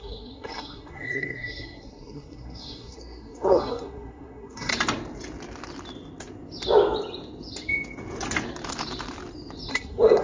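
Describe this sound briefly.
Quaker parrots calling.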